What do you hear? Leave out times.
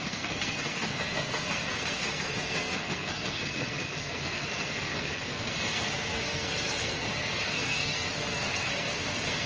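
Double-stack intermodal freight cars rolling past at steady speed: a continuous rumble of steel wheels on rail, with faint high ringing tones over it.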